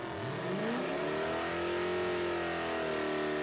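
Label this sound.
drag racing vehicle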